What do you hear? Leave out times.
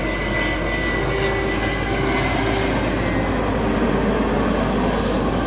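Airbus A321ceo jet airliner passing low overhead on landing approach with its gear down.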